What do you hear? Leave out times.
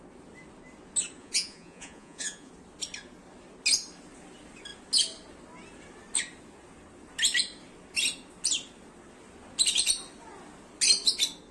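Lutino peach-faced lovebirds chirping: a string of about fifteen short, sharp, high-pitched calls, some single and some in quick pairs.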